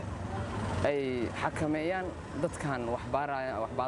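A man talking, with a vehicle engine running steadily underneath.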